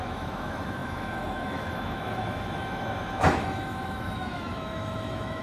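Electric Flexi articulated forklift whining steadily as its hydraulic lift raises a pallet up the mast. A single sharp knock comes about three and a half seconds in, and the whine drops slightly in pitch about a second later.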